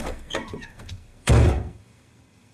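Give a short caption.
Quick soft thumps of running footsteps.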